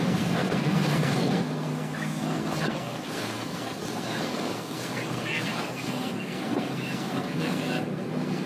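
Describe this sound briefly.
Motorboat engine running steadily with wind and rushing, splashing water.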